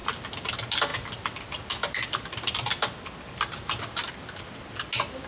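Typing on a computer keyboard: irregular key clicks in quick runs with short pauses between them.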